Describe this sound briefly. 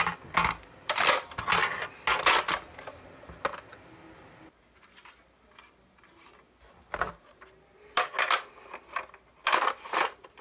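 Hard plastic parts of a Nerf Recon CS-6 blaster being handled and fitted together: clicks, taps and rubbing of plastic.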